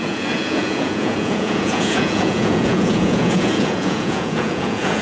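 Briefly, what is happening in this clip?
Union Pacific intermodal freight train of double-stack container cars rolling past close by: a steady roar of steel wheels on rail that rises and falls as the cars go by.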